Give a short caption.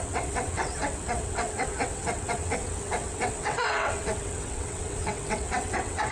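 Animal calls.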